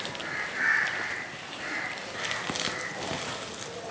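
A hand squishing and kneading a sticky flour-and-milk dough in a glass bowl, with faint soft squelches and clicks. Over it come three short, faint calls about a second apart, the first the loudest.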